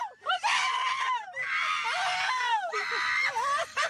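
Women shrieking inside a car: a run of long, high-pitched squeals with short breaks between them.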